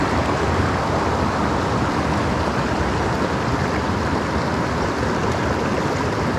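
Shallow mountain stream rushing over rocks in a riffle: a steady, even rush of water.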